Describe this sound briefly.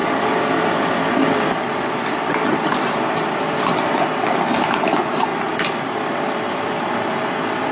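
Kitchen handling of abalone: scattered clicks and knocks of shells and utensils over a steady hum.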